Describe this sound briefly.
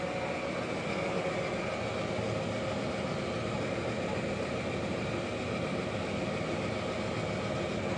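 DoAll vertical bandsaw running steadily, its blade cutting into a rusty steel workpiece.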